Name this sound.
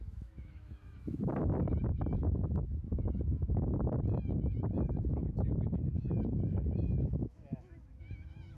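wind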